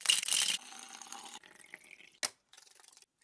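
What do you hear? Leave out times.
Kitchen food-preparation handling sounds.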